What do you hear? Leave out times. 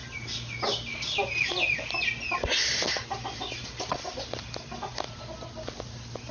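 Broody hen sitting on her eggs, clucking quietly in a run of short calls.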